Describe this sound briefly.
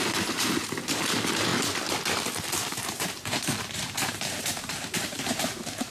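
A mule's hooves walking in a flat-foot walk through dry leaves on a woodland trail: a steady run of crunching, thudding steps.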